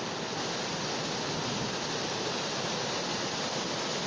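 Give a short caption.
Muddy floodwater rushing across a dirt road, a steady, unbroken noise of churning water.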